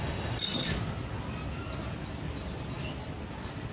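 A metal jar lid being handled, with one short scraping clink about half a second in. Faint bird chirps follow in the background.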